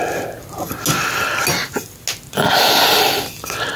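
Handling noise as a knife is picked up off the table: a few light clicks about one, one and a half and two and a quarter seconds in, then a breathy rustle lasting about a second.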